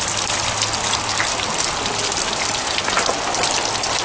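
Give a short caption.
Water seeping out of a wet limestone bluff face, dripping and trickling faintly in many small, irregular drips.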